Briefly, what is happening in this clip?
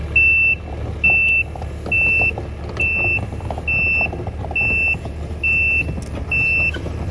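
Takeuchi TB290 excavator's diesel engine running steadily.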